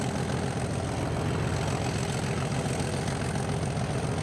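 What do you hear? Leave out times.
Diesel locomotive engine running steadily under power as the train moves, a loud, deep drone with a steady high whine over it.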